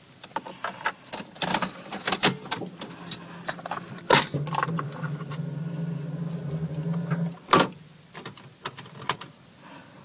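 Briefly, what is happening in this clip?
Metallic jangling, like a bunch of keys, with scattered sharp clicks and knocks from things being handled in a car cabin, over a low steady hum.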